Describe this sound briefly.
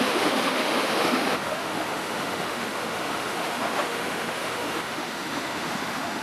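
River water rushing over rocks, with a small cascade pouring down, as a steady loud rush.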